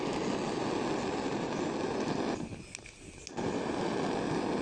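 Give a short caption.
Two long, hard blows of breath onto a smouldering smoke torch to fan its embers into smoke for driving off honeybees.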